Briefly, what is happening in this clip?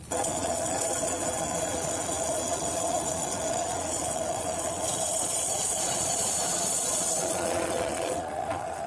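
Bench drill press running, its twist bit cutting into a hollow metal bar.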